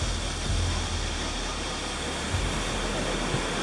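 Stream water rushing over boulders below a waterfall: a loud, steady hiss.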